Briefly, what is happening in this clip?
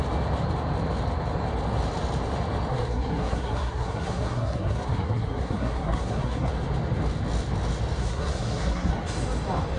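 Subway train running through a tunnel: a loud, steady rumble of the cars on the rails that never lets up.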